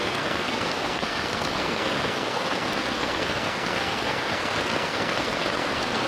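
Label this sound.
rain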